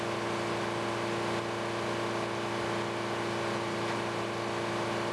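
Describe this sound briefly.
Antique circular sawmill running at a steady speed, its large head saw spinning on a flat-belt drive: a steady mechanical hum with several constant tones.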